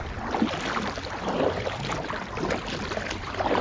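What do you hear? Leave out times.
Kayak paddle strokes, the double-bladed paddle dipping and splashing into the river again and again at an uneven pace.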